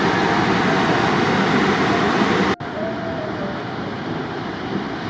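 Steady city traffic noise with no distinct events. It cuts off sharply about three seconds in and carries on at a lower level.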